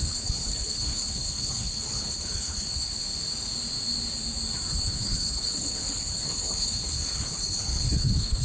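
A steady, high-pitched chorus of cicadas droning without a break, with gusts of wind rumbling on the microphone that grow stronger about seven and a half seconds in.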